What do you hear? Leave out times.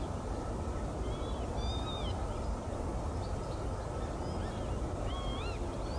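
Small birds chirping with many short, quick notes over a steady low rumble.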